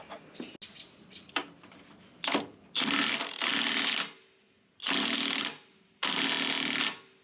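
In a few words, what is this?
impact wrench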